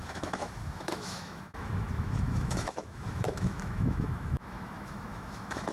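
Softballs smacking into a catcher's mitt: sharp leather pops, coming in pairs about half a second apart, several times.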